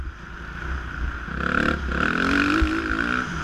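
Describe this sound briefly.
Suzuki motocross bike's engine revving up and dropping off several times as it is ridden around a dirt track, with wind buffeting the microphone and scattered knocks from the bumps.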